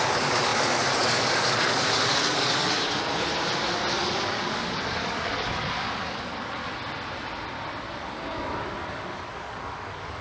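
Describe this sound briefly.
DHL cargo jet climbing out just after takeoff and passing overhead.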